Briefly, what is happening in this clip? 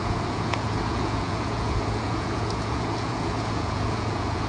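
Steady rain on a car heard from inside the cabin.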